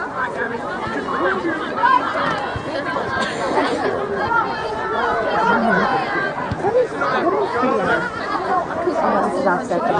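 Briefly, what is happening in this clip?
Spectators' overlapping conversation: several voices talking at once, no single one clear.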